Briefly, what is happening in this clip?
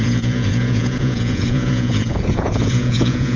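1974 Allis-Chalmers 712H garden tractor's engine running steadily under load, driving its 42-inch single-stage snow blower.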